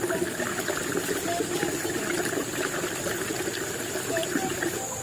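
Water trickling and running steadily, with a steady high hum and a few faint short chirps over it.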